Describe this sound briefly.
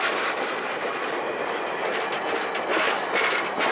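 VIA Rail passenger train's stainless-steel coaches rolling past at close range.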